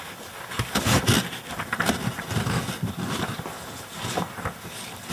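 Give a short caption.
Paper pages of a thick bound stack being leafed through and turned, rustling in irregular bursts.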